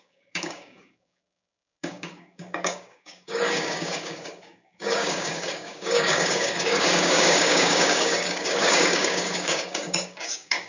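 Domestic sewing machine stitching cloth: a few short runs of stitches, then one longer steady run of about five seconds. A few sharp clicks near the end as the fabric is moved and lifted from under the presser foot.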